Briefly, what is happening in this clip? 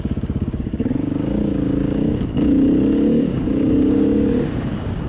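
KTM dirt bike engine pulling away from a stop and accelerating through several gears, its note rising and breaking off briefly at each shift.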